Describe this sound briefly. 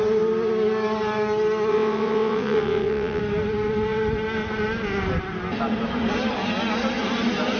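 A pack of classic 50cc two-stroke motocross bikes racing together, their engines giving a loud, steady high-revving drone.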